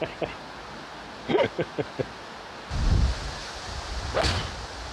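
A golf club striking the ball off the tee about four seconds in, one sharp crack, with gusts of wind on the microphone over the second half. A few short clicks and knocks come earlier, the loudest about one and a half seconds in.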